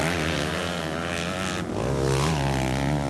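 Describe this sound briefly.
Motocross dirt bike engines revving hard on a race lap, their pitch rising and dropping again and again with throttle and gear changes.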